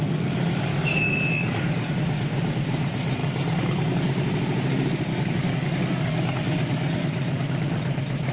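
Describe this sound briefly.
A group of Harley-Davidson V-twin motorcycles running at low speed, a steady low engine sound.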